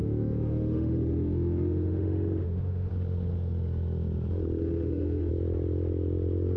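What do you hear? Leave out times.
Lexmoto Viper 125's single-cylinder 125cc four-stroke engine running under way.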